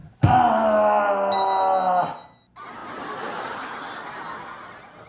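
A man's long, loud groan of exhaustion, 'uaaah', sliding slightly down in pitch, with a thin high tone sounding along with its second half. It is followed by heavy, breathy panting after the exertion.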